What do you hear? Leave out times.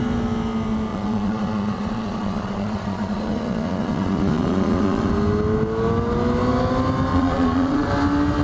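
Kawasaki ZX-6R's 599 cc inline-four running at speed through its stock exhaust.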